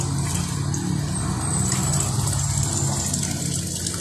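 A motor running steadily with a low hum.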